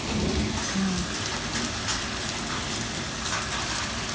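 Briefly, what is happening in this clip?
Rain mixed with hail falling on stone paving: a steady hiss with many scattered sharp ticks.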